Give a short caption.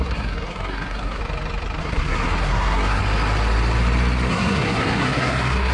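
Steady truck engine sound running from an RC truck wading through a muddy stream.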